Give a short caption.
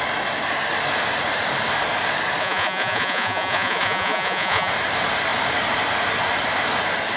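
Handheld hair dryer running steadily, blowing hot air over wet watercolour paper to dry the wash; a faint high whine sits in the rush of air.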